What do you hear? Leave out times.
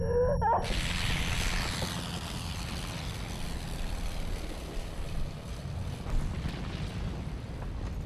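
A woman wailing in anguished cries.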